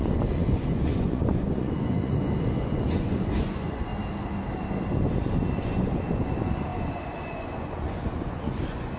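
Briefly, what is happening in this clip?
Hong Kong double-decker tram running along its street track, heard from the upper deck: a steady low rumble with a few sharp clicks.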